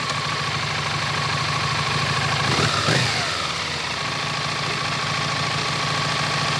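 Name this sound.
motorcycle engine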